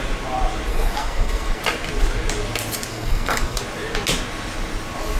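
Handling noise from trading cards and their holders on a table: a few scattered sharp clicks and light taps over a low room hum.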